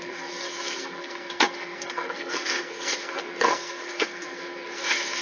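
Thin red plastic bag rustling and crinkling in several bursts as it is lifted and opened, with a few sharp knocks in between and a steady low hum underneath.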